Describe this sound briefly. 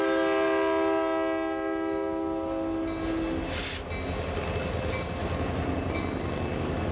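Diesel locomotive multi-chime air horn sounding three long blasts.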